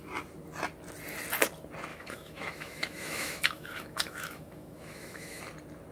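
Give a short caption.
Biting into a charred lump of butter-fused microwave popcorn and chewing it: a dense run of crunches as the bite is taken.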